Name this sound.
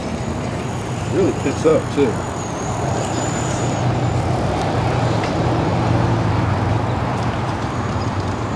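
e-bike hub motor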